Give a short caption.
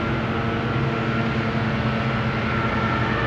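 A large engine running steadily: a low, even drone with a fainter higher whine above it, holding the same pitch throughout.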